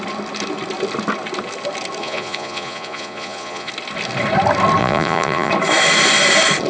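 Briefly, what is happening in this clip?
Scuba diver breathing through a regulator underwater.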